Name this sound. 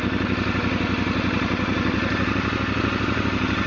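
motorcycle engine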